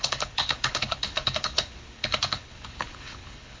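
Typing on a computer keyboard: a fast run of keystrokes lasting about a second and a half, then a short second run and one last key.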